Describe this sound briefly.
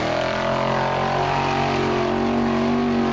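Formula Offroad street-legal jeep's engine revving hard under full throttle. Its pitch climbs and drops repeatedly as the driver works the throttle, with a few sudden dips in revs.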